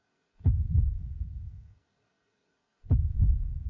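Deep low thuds in a heartbeat-like pattern: a double beat about half a second in and a triple beat about three seconds in, each ringing out for about a second before silence.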